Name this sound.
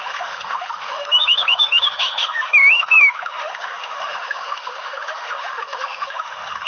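thrush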